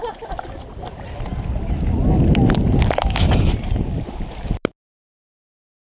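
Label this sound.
wind noise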